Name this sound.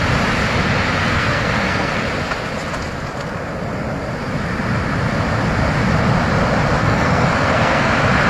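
ocean waves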